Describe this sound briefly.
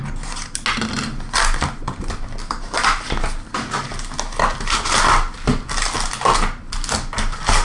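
Cardboard box of Upper Deck hockey card packs being opened and its packs handled: an irregular run of short crinkles, rustles and tearing sounds from cardboard and pack wrappers.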